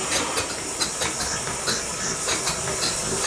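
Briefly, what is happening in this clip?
Stuart Twin Victoria model twin-cylinder mill engine running on compressed air: fast, regular ticking of its exhaust beats and valve gear over a steady faint hiss.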